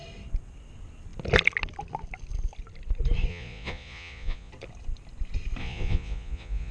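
Water sloshing and splashing against a boat's stern as a swimmer hauls out of the sea on the swim ladder, with one loud splash about a second in. A few sharp knocks follow later.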